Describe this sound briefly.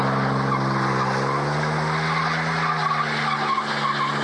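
1999 GMC Jimmy's 4.3-litre V6 held at high revs while its rear tires screech and spin through donuts in a burnout.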